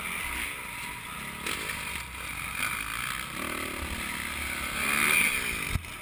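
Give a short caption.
Dirt bike engine revving up and down, with pitch rising and falling. It is heard from a helmet-mounted camera as the bike rides a motocross track.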